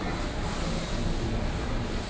Zhunan Station, Miaoli County - In the station hall
In the station hall